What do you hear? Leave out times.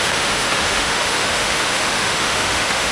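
Steady medium rain falling on a roof of dried leaves, with scattered sharper ticks of single drops.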